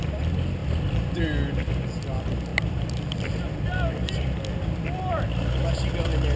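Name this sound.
car engine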